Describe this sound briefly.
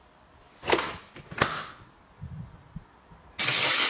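Refrigerator doors shutting.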